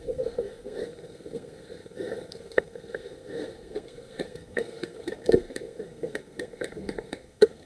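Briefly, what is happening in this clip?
Scattered sharp clicks and knocks at an irregular pace.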